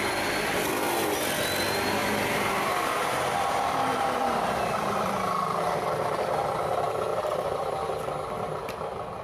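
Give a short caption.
Hitachi abrasive cut-off saw running and cutting through a steel flat bar, the grinding growing louder in several stretches as the disc is pressed into the metal.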